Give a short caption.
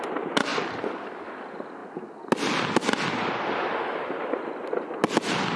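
A 500-gram consumer fireworks cake, the Double Detonation, firing its shots in sequence.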